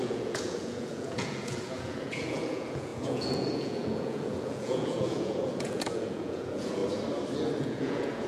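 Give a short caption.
Indistinct voices murmuring in a large hall, with a few sharp clicks.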